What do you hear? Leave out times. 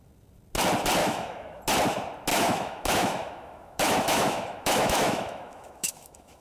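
Handgun shots fired in quick pairs, about a dozen in all, each with a short echo.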